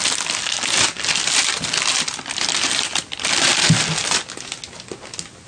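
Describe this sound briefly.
Clear plastic bag and bubble wrap crinkling as they are handled and wrapped around an object.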